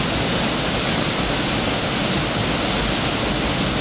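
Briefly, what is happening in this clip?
Waterfall and white-water river at moderate flow, a loud steady rush of falling and churning water.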